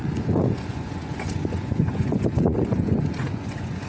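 Wind buffeting the microphone: a low, uneven rumble that swells and dips.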